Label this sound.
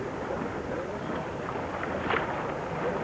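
wind and water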